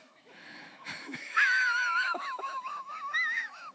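A high-pitched, drawn-out vocal sound that starts about one and a half seconds in, slides down in pitch and then holds, wavering, for about two seconds before stopping near the end.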